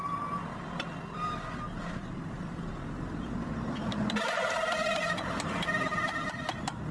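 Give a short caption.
A vehicle engine runs steadily in a truck workshop, with scattered sharp metal taps as a universal-joint cross and bearing cups are worked into a truck propeller-shaft yoke. A few short pitched tones come through.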